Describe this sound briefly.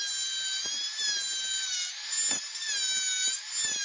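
Dong Cheng DMR05-12 plunge router cutting along the edge of a hardwood plank. Its high motor whine keeps dipping in pitch and recovering as the bit bites into the wood, over a gritty cutting noise.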